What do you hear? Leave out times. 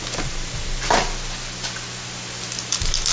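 Trading card packs being torn open and their wrappers crinkled by hand: scattered rustles and small clicks.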